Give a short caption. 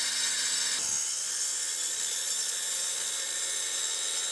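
Circular saw with a diamond blade cutting through a granite countertop slab: a steady high-pitched grinding whine.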